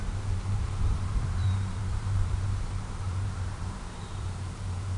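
Steady low drone of a 650-size quadcopter's motors and propellers in cruise flight, with a rushing haze of noise over it.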